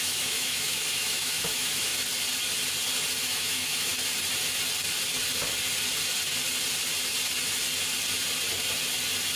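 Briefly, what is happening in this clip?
Beef and julienned pepper, carrot and bamboo-shoot stir-fry sizzling steadily in an iron wok on low heat, with a steady low hum underneath and a few faint ticks.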